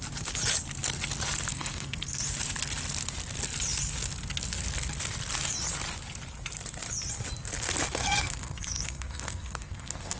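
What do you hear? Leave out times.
Plastic bag and paper wrapping crinkling and tearing as they are pulled away from a tree's root ball, in irregular rustles broken by sharp crackles.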